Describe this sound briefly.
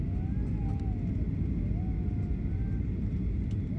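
Cabin noise inside a Boeing 737-800 on its landing approach: a steady, loud rumble of the engines and rushing air, with a faint steady high whine above it.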